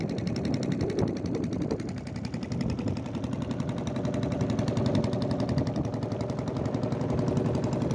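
Small boat's engine running steadily with a fast, even pulsing beat as it drives the wooden boat across the water.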